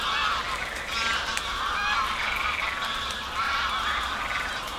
Moorlinse, Buch, Berlin - S-Bahn, frogs, geese
after the rain at Moorlinse pond, frogs and geese, a S-Bahn passing by, distant traffic noise from the Autobahn
(SD702, Audio Technica BP4025)